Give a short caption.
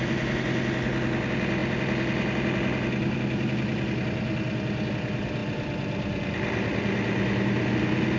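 Mercedes-Benz Citaro city bus engine idling steadily while the bus stands at a stop.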